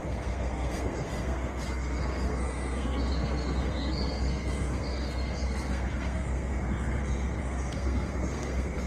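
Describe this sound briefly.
Outdoor ambience.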